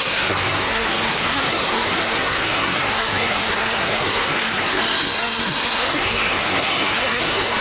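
Outdoor nature ambience: a steady, even hiss with brief high-pitched calls over it, the clearest one about four and a half seconds in.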